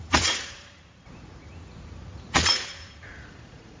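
Two shots from a Seneca Dragonfly MK2 multi-pump air rifle, about two seconds apart: each is a sharp crack with a quick second knock right after it, then a short ring-out.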